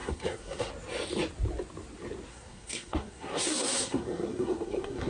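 Instant ramen noodles being slurped and chewed close to the microphone: wet chewing and mouth clicks, with a longer slurp about three and a half seconds in.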